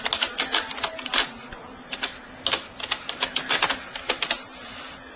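Computer keyboard being typed on: irregular runs of key clicks, thinning out near the end, as a forum role-play post is written.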